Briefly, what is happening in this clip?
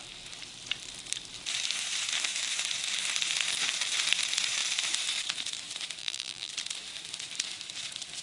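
Egg-battered, beef-stuffed shiitake mushroom caps frying in canola oil in a nonstick pan.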